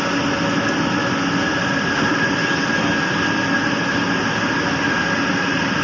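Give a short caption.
Running noise heard from inside a moving MRT-3 light-rail car: a steady rumble of wheels and motors.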